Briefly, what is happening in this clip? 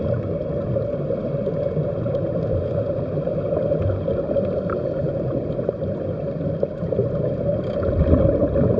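Steady underwater bubbling and rush of air escaping from surface-fed sea-walking helmets, heard underwater.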